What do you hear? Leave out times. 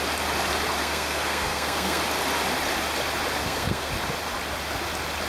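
Floodwater rushing down a street, a steady, even rush of fast-flowing water.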